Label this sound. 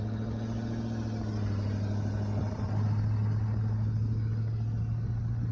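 pickup truck engine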